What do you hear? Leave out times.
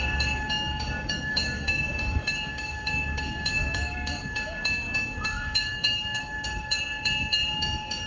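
Train-show sounds from the Stockton Flyer kinetic sculpture: a steady, high whistle-like tone held throughout over a rapid, even clicking and a low rumble, ending abruptly.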